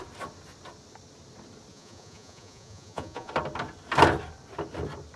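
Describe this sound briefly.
Hands working at a pickup's plastic dashboard: irregular clicks, knocks and rattles as the dash trim bezel is fitted around a newly installed aftermarket stereo and pressed into its clips.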